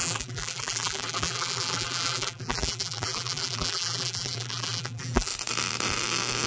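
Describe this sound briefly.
MIG welder arc on CO2 shielding gas, crackling steadily as a pin is welded onto a steel mount, with several short breaks between passes.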